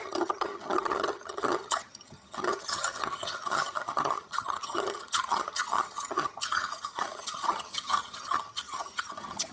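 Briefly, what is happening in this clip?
Biting and chewing hard ice from a large block.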